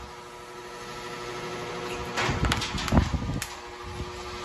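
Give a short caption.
Steady hum of an electric fan running, with scattered knocks and rustles as a cobra is picked up and handled on a wooden bench.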